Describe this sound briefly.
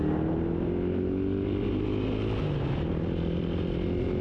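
Motorcycle engine running while riding.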